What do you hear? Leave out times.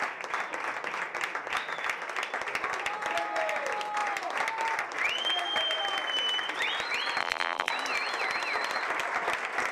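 Theatre audience applauding steadily, with scattered whistles and cheers over the clapping.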